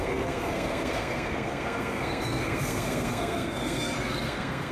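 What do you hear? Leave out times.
Vintage IRT Lo-V subway train running past the platform: deep rumble with a steady motor hum and wheels clicking over rail joints.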